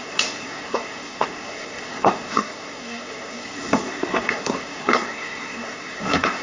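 Abyssinian guinea pigs nibbling crisp lettuce: scattered, irregular little crunches and crackles, a few of them louder.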